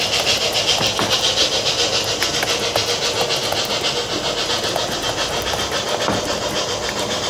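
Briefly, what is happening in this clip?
HO scale model train running on its track, a steady high whirring from its electric motor and wheels.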